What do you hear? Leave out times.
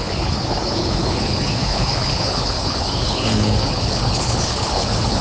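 Outdoor summer ambience: a steady high drone of insects over a low background rumble.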